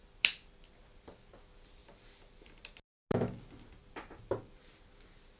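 Light clicks and knocks of cables being handled and plugged into the Azure Kinect DK, the heaviest a thunk just after a brief dropout about three seconds in, over a faint steady hum.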